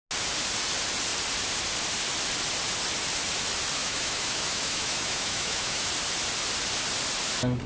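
Steady static hiss like white noise, starting suddenly and holding at an even level, then cutting off abruptly as a man begins to speak.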